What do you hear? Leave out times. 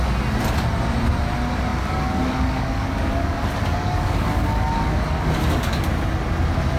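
City bus heard from inside while driving: a steady low engine and road rumble, with drivetrain whine that rises and falls as the bus speeds up and slows, and a few brief clicks.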